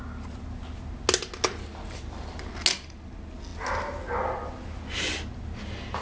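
Domestic shorthair cat purring steadily, under a few sharp clicks about one and two and a half seconds in, the loudest sounds here. A dog barks a few times in the background about three and a half to four and a half seconds in.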